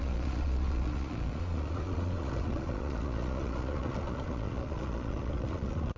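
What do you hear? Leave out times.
Heavy construction machinery's diesel engine running with a steady low rumble.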